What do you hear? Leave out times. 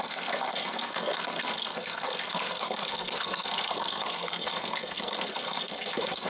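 Wort being poured in a stream into a fermenting bucket, splashing steadily into the liquid already there.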